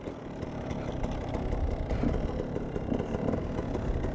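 Dirt bike engine running at low revs, a rough, uneven rumble that grows a little louder over the first second and then holds steady.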